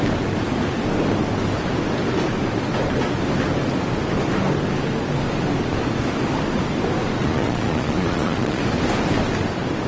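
Steady hissing wash of background noise with a few faint scattered ticks.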